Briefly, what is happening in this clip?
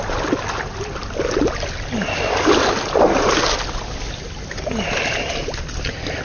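Water splashing and wet seaweed rustling as a small, freshly hooked sea bass is drawn in through the shallows and landed on weed-covered rocks.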